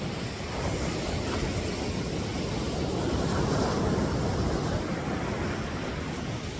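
Ocean surf: a wave breaking and washing up the beach, a steady rushing that swells to its loudest about halfway through and then slowly eases off.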